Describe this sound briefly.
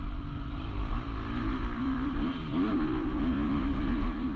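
KTM motocross bike's engine running hard as it is ridden around a dirt track, its pitch rising and falling over and over with the throttle.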